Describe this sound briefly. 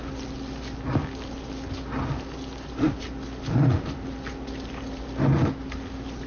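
Plastic-gloved hands kneading and squeezing ground meat mixed with bread in a glass bowl.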